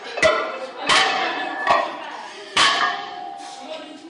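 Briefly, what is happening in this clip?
A barbell loaded with 405 lb of iron plates set down on the gym floor at every rep of snatch-grip deadlifts.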